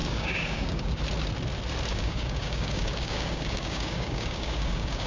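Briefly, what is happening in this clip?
Heavy rain falling steadily on a car's roof and windshield, heard from inside the cabin, over a constant low rumble of the car moving on the wet road.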